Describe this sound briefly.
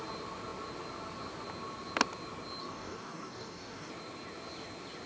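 Union Pacific 844's steam-hauled passenger train rolling away across a river bridge: a steady distant rumble that slowly fades.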